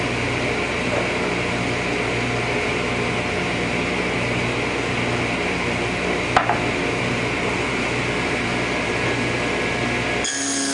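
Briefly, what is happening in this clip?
Table saw running and cutting a shallow groove along the edges of pine panels, a steady loud saw noise.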